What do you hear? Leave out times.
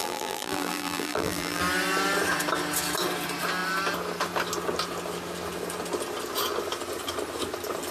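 Masking tape being pulled, torn and pressed along a metal screen-printing frame: a run of sharp rasps, scrapes and small knocks from handling.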